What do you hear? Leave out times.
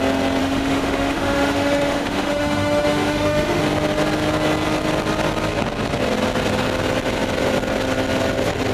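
Spec E30 BMW race car's straight-six engine heard from inside the cockpit at racing speed, its note climbing through the revs and dropping at gear changes several times, with road and wind noise underneath.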